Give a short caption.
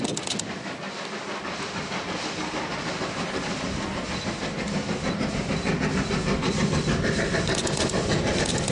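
GWR Castle Class four-cylinder 4-6-0 steam locomotive 4079 Pendennis Castle approaching under steam with a train of coaches.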